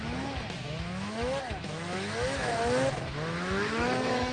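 Several racing snowmobile engines revving together, their pitch climbing and dropping again and again as the sleds accelerate and back off.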